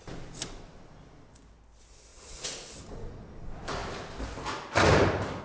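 Scattered clicks and taps from a folding ruler handled on a bare concrete floor, with one louder thump about four and a half seconds in.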